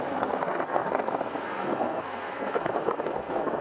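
Wind rushing over the microphone of a camera on a moving motorcycle, a steady noisy rush, with the motorcycle's running and road noise mixed in.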